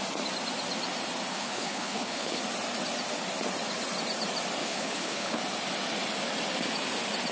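Steady, even hiss of falling water in a wet, misty forest, with a few faint light knocks and some faint short high chirps.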